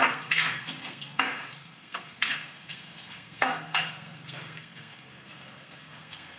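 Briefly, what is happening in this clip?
Green chillies and cumin seeds sizzling in hot oil in a kadhai for a tempering.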